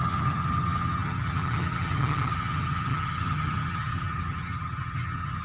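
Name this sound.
tractor engine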